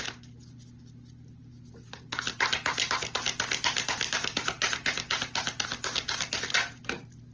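Tarot cards being shuffled by hand: a rapid run of card flicks starts about two seconds in and stops near the end, with one last click after it.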